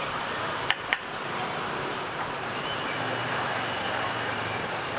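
Busy street ambience: steady traffic noise with voices in the background, and two sharp taps close together about a second in.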